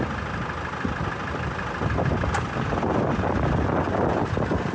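Land Rover Defender engine idling steadily. From about two seconds in, footsteps crunch on gravel over it.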